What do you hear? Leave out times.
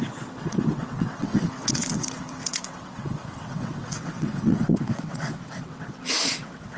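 A dog snuffling and sniffing with its snout down a rabbit hole, in short irregular puffs.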